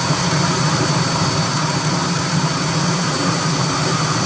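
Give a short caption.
Model jet turbine running with a high whine over a steady rush of exhaust.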